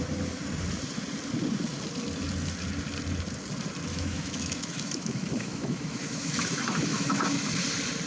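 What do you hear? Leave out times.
Excavator diesel engines running while digging and loading.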